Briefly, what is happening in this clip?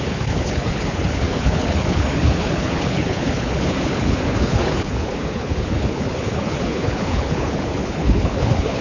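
Ocean surf washing over a rocky reef, with wind rumbling on the microphone.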